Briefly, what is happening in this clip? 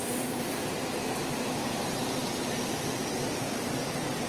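A diesel coach bus engine running with a steady drone as the bus moves slowly past at close range.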